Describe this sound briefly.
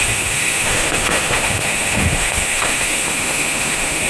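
A mountain bike's rear freehub buzzing steadily as the bike coasts.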